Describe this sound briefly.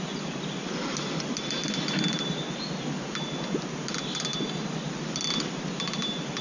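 Fishing reel clicking in rapid bursts, several short runs with a thin high ringing note, as a hooked river carp is played on a heavy rod.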